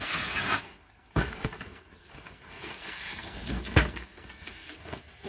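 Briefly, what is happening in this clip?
Cardboard shipping box being unpacked by hand: packing tape slit and torn open with a utility knife, flaps pulled back, and smaller cardboard boxes inside shuffled and lifted out. The result is irregular scraping, rustling and tearing of cardboard with scattered light knocks.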